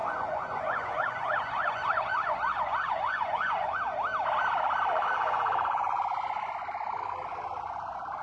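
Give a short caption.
Several police vehicle sirens sounding at once and overlapping. Slow rising-and-falling wails come first.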